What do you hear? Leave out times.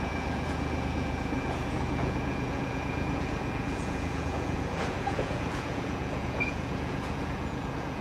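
A train running: a steady low rumble with a low hum that slowly grows fainter.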